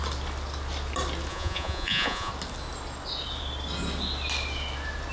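Metal fork and spoon clinking and scraping on a ceramic plate while mashed-potato-topped fish pie is cut and scooped. There are two sharp clinks, one just over a second in and a louder one about two seconds in.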